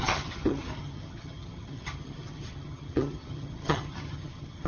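Kitchen knife tapping on a wooden cutting board while hulling strawberries: several faint, irregularly spaced knocks.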